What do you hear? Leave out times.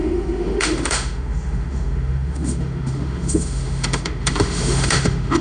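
Plastic CD jewel cases clicking and clacking as they are handled and pulled from a box set's slots.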